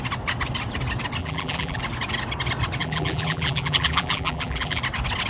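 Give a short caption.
A flock of Brewer's blackbirds, European starlings and sparrows feeding close to the microphone: a dense run of sharp chips, clicks and chatter, with a few louder flaps and pecks.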